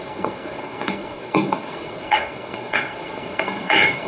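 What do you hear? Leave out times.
Eating sounds from a man who has no teeth, gumming a spoonful of sushi bowl.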